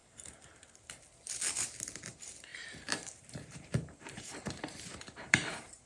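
Knife cutting through a dense, freshly baked apple cake on a plate: faint, irregular scraping and crumbling, with a few sharper clicks, the clearest about three and a half and five seconds in.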